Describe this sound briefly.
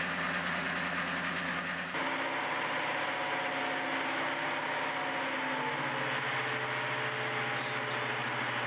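Class 55 Deltic locomotive's Napier Deltic two-stroke opposed-piston diesel engine running at idle on one of its two engines, a steady low drone.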